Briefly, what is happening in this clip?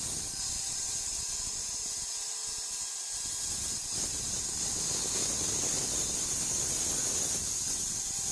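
Corded circular saw running under load as it cuts through a plywood subfloor, a steady high-pitched whine with the blade's cutting noise rising and dipping as it is pushed along the line.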